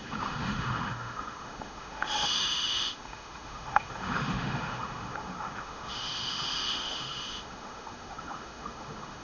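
Scuba diver breathing through a regulator underwater, two breaths: each exhalation is a low bubbling rumble with small clicks, and each is followed by a hissing inhalation through the demand valve.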